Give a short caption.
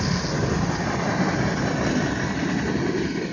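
Freight train cars rolling past at speed.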